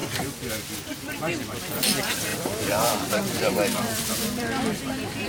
Kallaste, Kreis Tartu, Estland - Kallaste, Estonia - Market
Kallaste, Estonia - Market.
[Hi-MD-recorder Sony MZ-NH900 with external microphone Beyerdynamic MCE 82]